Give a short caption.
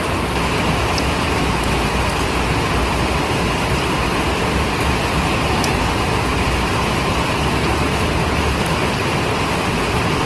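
Steady rain falling, an even hiss with scattered sharper ticks of single drops.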